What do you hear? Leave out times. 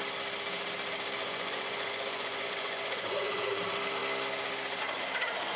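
Rong Fu RF-45 milling machine converted to CNC, running a program: the spindle runs steadily while the stepper motors that drive the axes whine, their pitch gliding up or down as moves start and stop.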